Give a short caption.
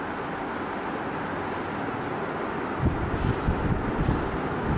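A steady rushing noise, like running machinery or moving air.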